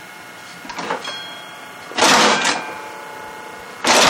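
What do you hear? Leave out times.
Homemade two-stage compressed-air engine, converted from a two-stage air compressor, chuffing out air in separate puffs: a faint one.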